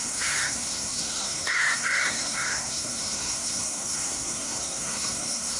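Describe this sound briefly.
Crows cawing: short harsh calls scattered through.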